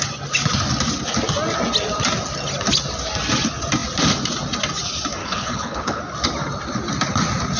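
Sports wheelchairs being pushed and turned on a concrete court, their frames and wheels giving irregular clicks and rattles, with a faint steady high tone behind.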